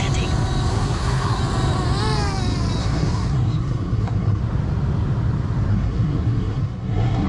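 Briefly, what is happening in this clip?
Road traffic running steadily.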